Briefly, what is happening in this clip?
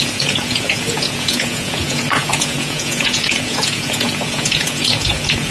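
Slices of egg-and-milk-soaked bread shallow-frying in hot oil.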